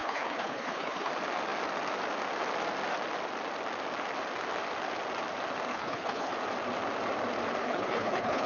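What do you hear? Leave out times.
LNER Peppercorn A1 class 4-6-2 steam locomotive Tornado running through at speed, heard over steady heavy rain.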